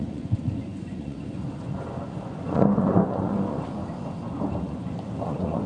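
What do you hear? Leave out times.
Thunder rolling and rumbling almost without pause.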